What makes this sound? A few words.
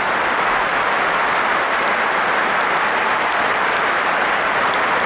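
crowd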